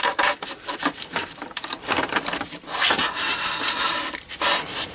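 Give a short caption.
Styrodur foam part being worked loose from double-sided tape on a CNC spoil board: irregular rubbing, scraping and tearing of foam and tape, with no spindle running. The tape holds hard enough that the spoil board's surface tears away bit by bit as the part comes off.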